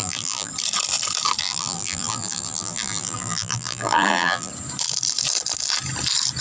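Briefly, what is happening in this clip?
Crisp crunching as two people bite into and chew puffed beef chicharon (fried beef skin cracklings), with many small cracks and crackles.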